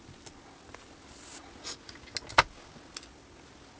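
A printed heat-transfer sheet being handled and pressed flat on a hoodie: a soft paper rustle, then a quick run of sharp clicks and taps, the loudest a little past halfway.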